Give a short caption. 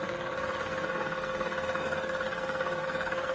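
Fiber opening machine for pillow filling running steadily: a continuous motor hum with a steady mid-pitched whine that holds unchanged throughout.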